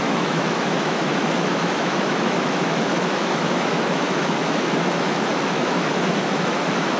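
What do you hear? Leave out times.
Mountain stream rushing over rocks and small cascades close to the microphone: a loud, steady, unbroken rush of water.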